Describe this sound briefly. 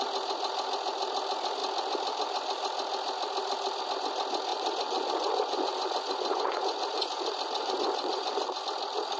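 Hesston 1880DT tractor's diesel engine running steadily at low revs, with a fast, even clatter and a few brief louder stretches.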